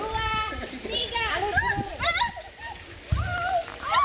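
Excited, high-pitched shouting and squealing from several women calling out over one another during a lively group game, with a low rumble underneath.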